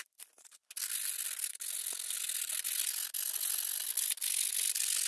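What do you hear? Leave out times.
Sandpaper rubbing back and forth over the rusty steel jaws of a pair of needle-nose pliers, sanding off the rust: a scratchy hiss broken by several brief gaps.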